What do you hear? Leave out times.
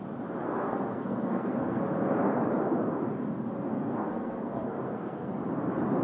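Boeing 787-9 Dreamliner jet engines at takeoff power.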